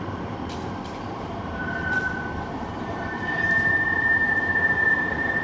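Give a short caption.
Siemens Avanto tram-train running through a street curve, its wheels squealing against the rails.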